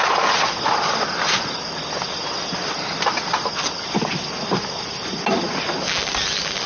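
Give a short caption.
Steady high trilling of insects, with scattered light clicks and rustles as gear and a wire are handled.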